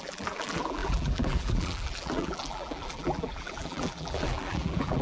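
Water lapping against a plastic sit-on-top kayak's hull, with wind rumbling on the microphone and a few light knocks.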